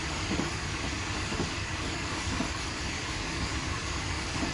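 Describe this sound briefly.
State Railway of Thailand passenger train running along the track at speed, heard from an open carriage window: the steady running noise of wheels on rail, with air rushing past.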